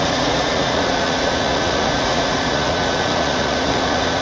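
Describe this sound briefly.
Twin-motor FPV model airplane in flight, heard from its onboard camera: a steady whine from the motors and propellers over rushing air noise.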